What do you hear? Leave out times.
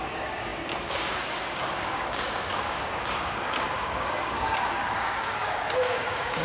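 Ice hockey play echoing through an arena: sticks striking the puck and the puck banging against the boards in scattered sharp knocks, over a steady scrape of skates on the ice.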